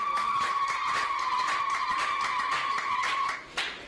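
A woman ululating into a handheld microphone over a PA: one long, high trill held at a nearly steady pitch, cutting off shortly before the end.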